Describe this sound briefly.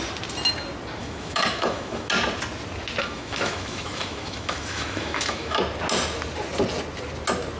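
Hand tools and metal parts clinking and knocking irregularly as the tie rod end is undone on an ATV's front steering knuckle, a few of the knocks ringing briefly.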